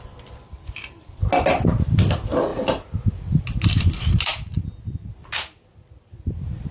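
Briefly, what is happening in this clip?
Clatter and sharp metallic clicks from a semi-automatic pistol being reloaded with a magazine swap, with no shot fired.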